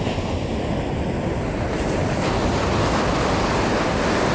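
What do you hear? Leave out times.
Ocean surf breaking and washing up the beach, a steady rush of water with wind on the microphone.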